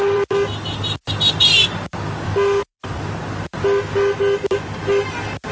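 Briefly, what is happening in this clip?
A car horn tooting again and again.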